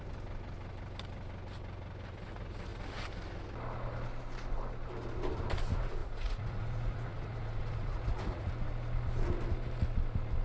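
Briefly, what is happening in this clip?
Tractor engine running steadily.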